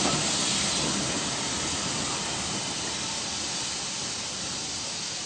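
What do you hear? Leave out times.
Steam-hauled passenger coach running along the track, its wheels clicking and rumbling on the rails, growing gradually quieter as the train slows through the station.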